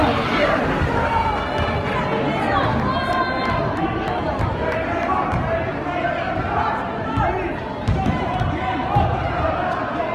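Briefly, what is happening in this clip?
Basketball being dribbled and bouncing on a hardwood gym floor under steady crowd chatter in a school gymnasium.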